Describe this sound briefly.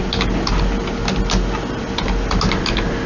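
Computer keyboard typing.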